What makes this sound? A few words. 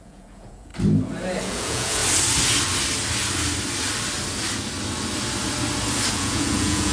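finishing machine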